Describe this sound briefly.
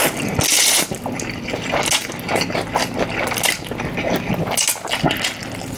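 A person slurping and chewing thick, chewy spicy cold noodles topped with crispy fried-batter flakes. Irregular wet chewing clicks run throughout.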